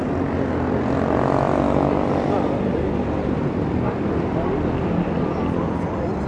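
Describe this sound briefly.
Steady low rumble of city road traffic, with cars and trucks on the street and on the elevated expressway overhead.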